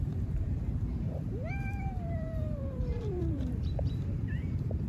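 A cat meowing: one long meow of about two seconds that rises quickly and then slides slowly down in pitch, over a steady low background rumble.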